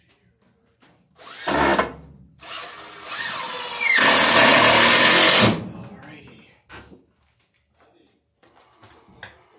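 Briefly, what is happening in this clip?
Cordless drill driving screws into wood. It goes in a few short trigger bursts.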